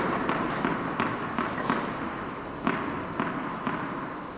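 Tennis ball bounced repeatedly on a hard indoor court before a serve: a series of sharp taps, roughly one every half second, spacing out and fading toward the end.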